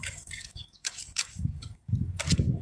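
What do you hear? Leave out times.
Scattered sharp metallic clinks and knocks of hand tools and steel parts being handled.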